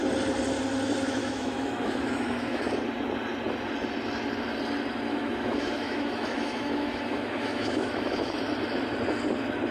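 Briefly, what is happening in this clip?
Passenger train running steadily at speed, heard from inside a coach at the side window: continuous rumble and rush of the running train with a steady hum.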